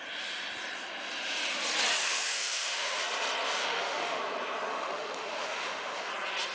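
Turbine engine of a radio-controlled model jet flying past: a jet rush and whine that swells to its loudest about one and a half seconds in, with a sweep in its tone as it passes, then stays strong.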